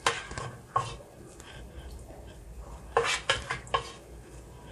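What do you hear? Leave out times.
A black slotted serving spoon knocking and scraping against cooking pots as chicken gravy is scooped out and spread over rice.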